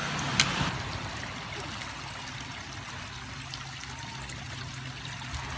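Small stream trickling steadily over stones.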